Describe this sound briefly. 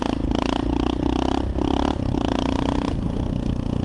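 Kawasaki KLR650 single-cylinder engine running under way, heard from the rider's helmet.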